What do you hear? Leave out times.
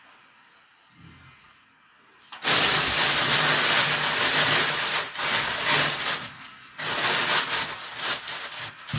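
Water running from a kitchen tap into the sink, a steady rush with a few knocks of things in the sink.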